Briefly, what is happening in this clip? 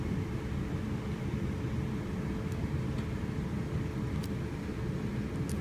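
Passenger train in motion, heard from inside the carriage: a steady low rumble with a constant hum above it, and a few faint clicks.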